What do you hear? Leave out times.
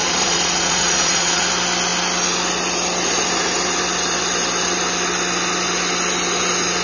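Pressure washer running steadily, its high-pressure jet hissing against a canoe hull over a constant motor hum.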